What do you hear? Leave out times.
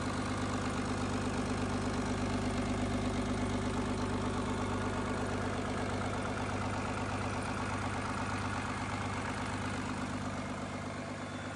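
Rebuilt Doosan DL08 inline six-cylinder diesel engine running at a steady idle on a test stand, heard close up.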